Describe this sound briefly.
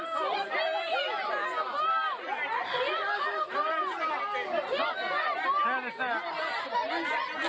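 Many voices talking over one another in a dense, continuous chatter, with no single voice standing out.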